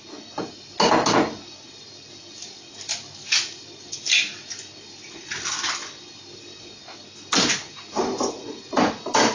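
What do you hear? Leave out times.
Eggs tapped against a small glass bowl and cracked open: a string of sharp taps and clinks, several leaving the glass ringing briefly.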